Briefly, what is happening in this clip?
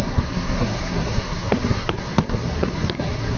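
Fireworks display.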